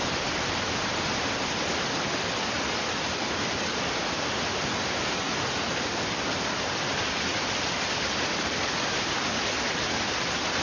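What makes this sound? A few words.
waterfall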